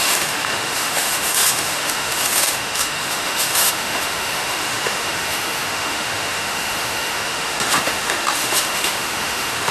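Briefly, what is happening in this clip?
Steady hiss of rain, with handling noises on top: tongs and cookware clicking, and the crinkle of a plastic cracker wrapper being opened and handled.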